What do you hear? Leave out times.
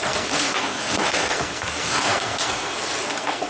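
Kittens scrabbling on a fleece cat bed and a fabric crate: claws scratching and catching on the fabric. They make faint, irregular scratchy clicks and rustles in clusters.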